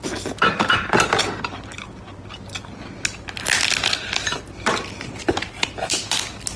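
Close-up eating sounds: a person biting into, tearing apart and chewing cooked food, with irregular sharp clicks and snaps, loudest about half a second in and again about three and a half seconds in.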